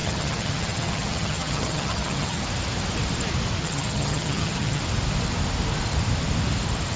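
Outdoor field ambience: a steady low rumble of wind on the microphone under a continuous high, pulsing insect trill.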